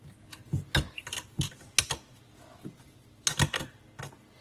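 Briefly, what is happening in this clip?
Irregular metallic clicks and clinks of steel pedal-box parts being handled and fitted by hand, as small pins and clips are worked into the pedal pivot, with a few sharper knocks.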